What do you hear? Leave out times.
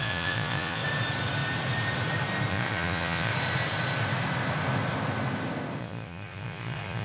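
Airbus A300B4 twin turbofan engines at takeoff thrust.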